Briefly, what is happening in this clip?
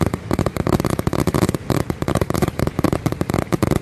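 Fireworks display going off at a rapid pace.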